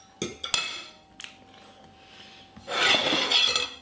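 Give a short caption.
Metal cutlery clinking and scraping on a ceramic plate.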